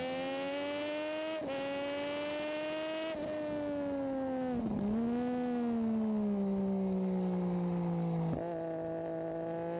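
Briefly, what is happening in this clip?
Racing motorcycle engine at high revs, heard from a camera mounted on the bike: the pitch climbs through each gear and drops abruptly at every upshift.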